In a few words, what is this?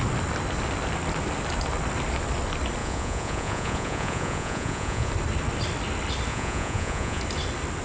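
room tone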